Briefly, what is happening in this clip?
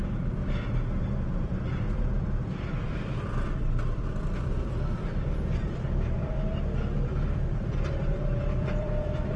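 Tractor engine running steadily under load, pulling a Hatzenbichler Vertikator tine harrow with seeder through the soil, with scattered light rattles.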